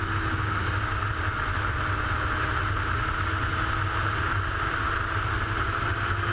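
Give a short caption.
Middleweight superbike race motorcycle's engine heard from onboard at racing speed under a constant rush of wind. The engine note climbs and drops several times as the rider goes on and off the throttle through corners and straights.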